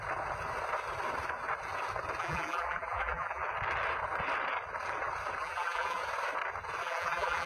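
Helicopter hovering low and lifting off, its rotor and engine making a steady rushing noise, with the rotor downwash buffeting the microphone in an uneven low rumble.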